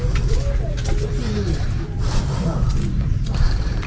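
Birds calling in short, bending calls, mixed with faint voices, over the low rumble of someone walking with the camera.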